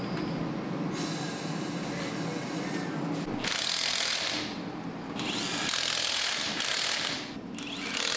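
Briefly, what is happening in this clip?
Tire-changing machine's motor running with a steady hum while a large off-road tire is mounted on its wheel.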